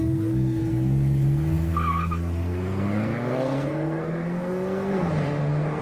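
Dodge Challenger and another car revving at a drag-race start line, then launching and accelerating hard away: engine pitch climbs steadily, drops at a gear change about five seconds in, and climbs again.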